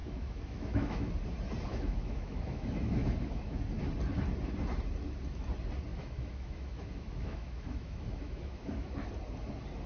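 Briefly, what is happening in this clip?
Inside a moving GO Transit bilevel passenger coach: the steady rumble of the wheels running on the track.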